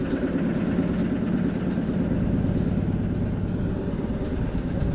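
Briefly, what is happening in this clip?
A suburban electric train stands at the platform.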